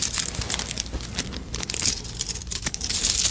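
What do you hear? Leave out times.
Edible film tape crinkling and tearing as it is pulled, twisted and handled close to the microphone.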